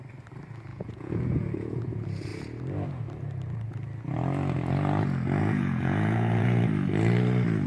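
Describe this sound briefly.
Pit bike engine revving up and down as it is ridden, its pitch rising and falling with the throttle.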